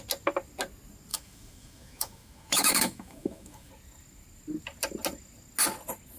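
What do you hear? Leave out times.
Scattered light metallic clicks and taps of hand work on a brush cutter's right-angle gear case: a hex key turning the cap bolts that hold the sheet-metal mower box, with a louder short noise late on.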